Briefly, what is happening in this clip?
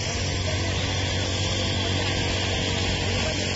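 A motorcycle engine running steadily off-screen, a low hum that grows gradually louder as it approaches.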